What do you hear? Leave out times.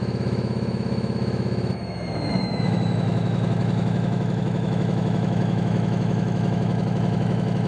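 Type 90 tank's V10 turbodiesel engine running steadily.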